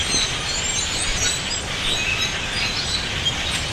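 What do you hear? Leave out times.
Many birds calling at once in a dense, continuous chatter of short overlapping chirps, with a few brief low thumps near the quarter mark that are the loudest sounds.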